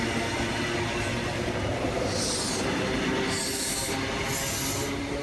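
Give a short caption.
An InterCity 125 (HST) passing close alongside.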